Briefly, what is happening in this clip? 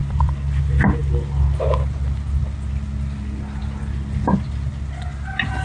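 Knife slicing a tomato thin on a wooden chopping board.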